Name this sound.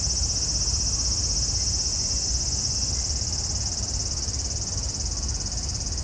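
cicada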